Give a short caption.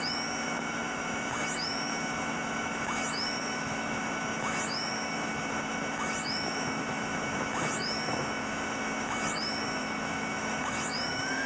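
Electrical whine and tones on a Cessna 172's intercom audio feed.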